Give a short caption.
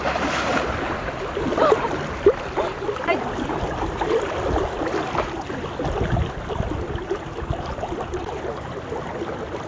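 Flowing floodwater, rushing and sloshing.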